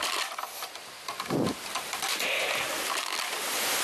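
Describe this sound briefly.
Plastic clicks and snaps of a Blaze Storm soft-bullet toy blaster being handled and fired, an irregular string of sharp clicks.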